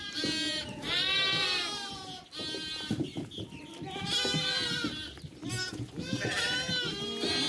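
A flock of sheep and lambs bleating, many calls overlapping one after another.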